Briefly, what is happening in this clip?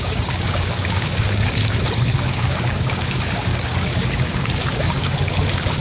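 Tiered courtyard fountain with water spilling from its bowls and splashing and trickling into the basin, a steady sound throughout.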